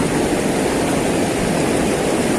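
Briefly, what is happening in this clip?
Rapid current of a shallow river rushing steadily.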